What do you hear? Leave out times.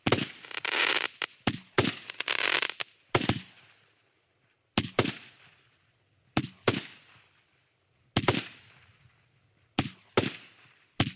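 Kimbolton Fireworks 'Blockbuster' single-ignition firework cake firing.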